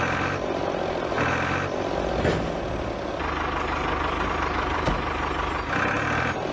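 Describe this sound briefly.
Recorded tractor engine sound running steadily for a toy tractor, with short spells of a brighter, harsher tone repeating a few times.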